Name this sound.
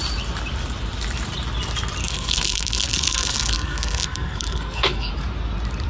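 biscuit wrapper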